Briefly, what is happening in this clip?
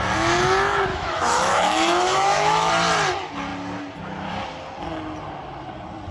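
Chevrolet SS's 6.2-litre LS3 V8 revving hard in repeated swells.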